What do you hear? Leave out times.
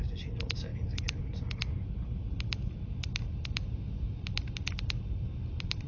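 Keypad buttons of a Baofeng UV-5R handheld radio clicked in quick runs of two to four presses, again and again, as memory channels are stepped through and deleted one by one. A steady low rumble runs underneath.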